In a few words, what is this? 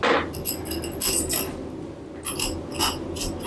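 metal tubes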